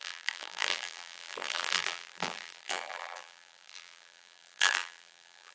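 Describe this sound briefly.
Kitchenware being handled: a stainless steel bowl and utensils clattering as they are moved and set down.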